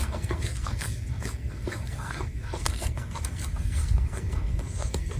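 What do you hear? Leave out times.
Golden snub-nosed monkey chewing and smacking on a peeled orange: many small wet clicks and crunches at an uneven pace, over a low steady rumble.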